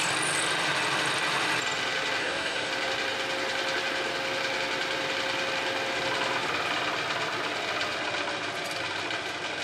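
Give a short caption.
Milling machine running with an end mill cutting into a steel workpiece: a steady machining noise with a shrill cutting edge.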